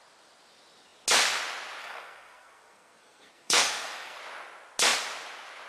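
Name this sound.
gunshot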